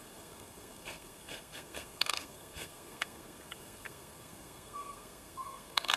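A cat's paws and claws tapping and scratching at a laptop screen and keyboard: scattered sharp clicks, a quick cluster about two seconds in, and a rapid flurry of taps near the end.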